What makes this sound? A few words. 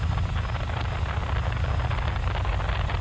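helicopter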